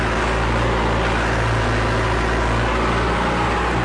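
Mahindra Arjun Novo 605 tractor's 57 hp turbo diesel engine, fitted with a modified fuel pump, running loud and steady under load while pulling a tine cultivator through tilled soil.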